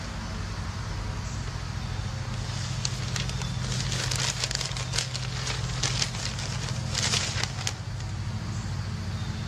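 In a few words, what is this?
newspaper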